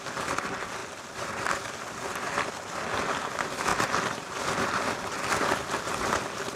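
Small folded paper slips rustling and shuffling inside a sheer organza drawstring bag as the bag is shaken and turned by hand, in repeated surges that die away near the end.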